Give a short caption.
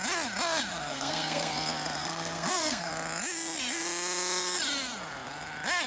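Kyosho Inferno NEO ST 3.0 nitro RC car's small two-stroke glow engine being driven hard, revving up and dropping back over and over. Its high, buzzing pitch swoops up and down with each burst of throttle.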